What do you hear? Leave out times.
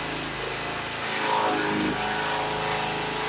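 Bearcat SC-3206 chipper shredder with an 18 hp Duramax gas engine, running steadily while branches are fed in and chipped.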